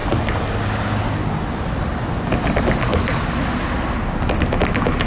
A recording of Baltimore's Light Rail public transit as well as local traffic driving over the Light Rail tracks. Sounds from the nearby demolition preparation at the Dolphin Building can be heard as well. This was recorded using a Zoom H4n recorder.
12 September 2016, 13:20